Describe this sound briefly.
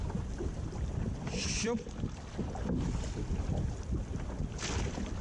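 A llaüt being rowed at sea: wind buffets the microphone over the steady rush of water along the hull.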